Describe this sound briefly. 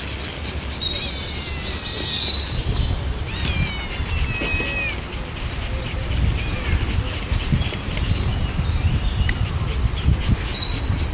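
Small birds chirping on and off over a low rumble, with soft scraping of an onion being rubbed on a plastic hand grater.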